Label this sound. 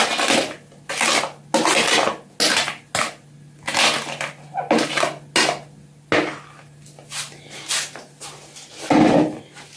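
spoon stirring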